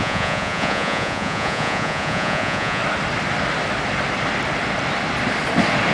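M62 diesel locomotive, with its two-stroke V12 engine, hauling tank wagons and approaching from a distance: a steady, even rumble and hiss that grows a little louder about five and a half seconds in.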